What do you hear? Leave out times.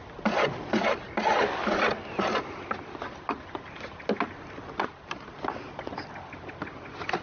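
Goats moving about on a wooden pallet platform.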